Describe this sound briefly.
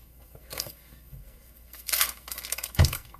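Scattered kitchen handling sounds: a spoon in a pot of egg noodles.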